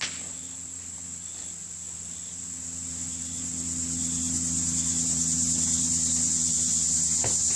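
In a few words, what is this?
insects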